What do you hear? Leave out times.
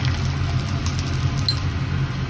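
A run of quick clicks.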